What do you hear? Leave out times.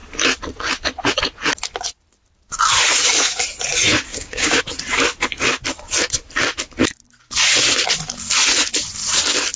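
Close-miked crunching and chewing of crispy deep-fried battered shrimp and fish, the batter crackling in dense runs with each bite and chew.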